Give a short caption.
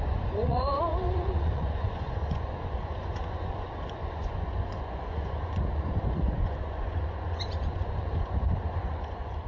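Steady low rumble of wind on the microphone mixed with quad roller-skate wheels rolling over a hard court surface, with scattered clicks and knocks.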